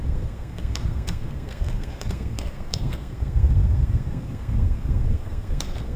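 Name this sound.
computer keyboard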